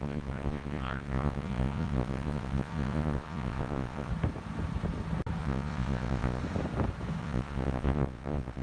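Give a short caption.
Wind buffeting the microphone on the open top of a moving vehicle, over a steady bed of vehicle and traffic noise.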